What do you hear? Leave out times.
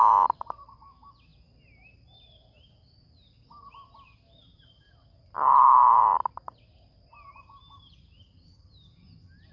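Zebra dove (merbuk) calling.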